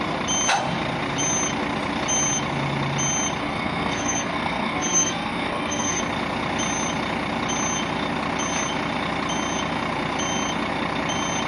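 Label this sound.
truck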